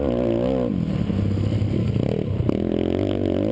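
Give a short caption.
Pit bike's single-cylinder four-stroke engine at race pace, heard from a camera mounted on the bike: the revs climb and drop again and again through shifts, corners and jumps, loud throughout.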